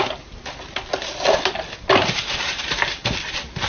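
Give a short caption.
Plastic cling wrap crinkling and crackling in irregular rustles as it is pulled from the roll and pressed over a mixing bowl.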